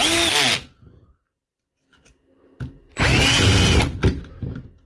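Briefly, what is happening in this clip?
Cordless DeWalt drill-driver running in five short bursts, each spinning up and winding down, driving the screws back into a DeWalt 18V battery pack's plastic casing.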